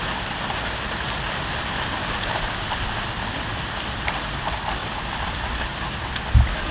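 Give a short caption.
Cats chewing raw fish close by, a steady wet crackling with faint clicks.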